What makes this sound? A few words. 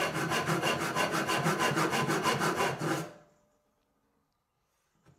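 hand saw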